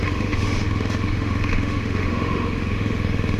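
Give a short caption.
Motocross bike engine running steadily at a constant pitch.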